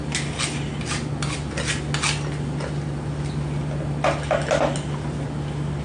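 Calico cat eating dry kibble from a stainless-steel bowl: light clicks, then a quick cluster of four louder clinks of kibble and metal bowl about four seconds in, over a steady low hum.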